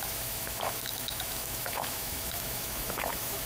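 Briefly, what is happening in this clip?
A person drinking a cold drink.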